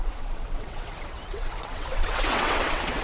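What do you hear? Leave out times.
Harbour water lapping and splashing, with a low rumble running underneath.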